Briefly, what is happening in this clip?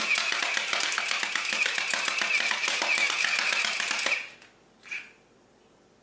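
Homemade rubber band machine guns firing. First a steady motor whine with scattered clicks as the barrel drum spins.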